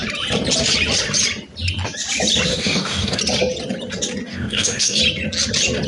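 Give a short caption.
A flock of budgerigars chattering together, a dense stream of quick overlapping chirps and clicks.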